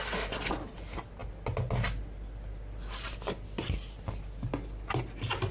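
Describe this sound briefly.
Paper and cardboard being handled: album booklet pages turned and card pieces slid against a cardboard box, giving soft rustles, slides and light taps at irregular intervals.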